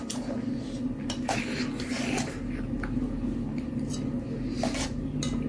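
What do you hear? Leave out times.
Metal spoon and fork clinking and scraping against a ceramic bowl of momo in soup, in scattered light taps, over a steady low background hum.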